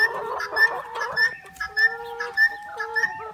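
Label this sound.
chicken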